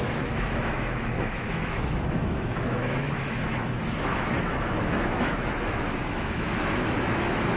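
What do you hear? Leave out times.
Schwartmanns Ultra-Cut laser cutting machine cutting sheet metal: a loud, steady rushing noise with a low rumble, and a high hiss that starts and stops many times as the cutting head works through the part.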